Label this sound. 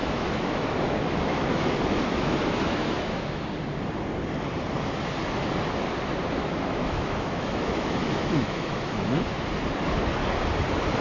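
ocean surf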